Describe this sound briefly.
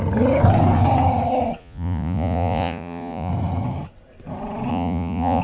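Dogs play-growling during a tug-of-war over a toy: a pit bull terrier and a puppy. There are four long, low growls, each with a brief pause between.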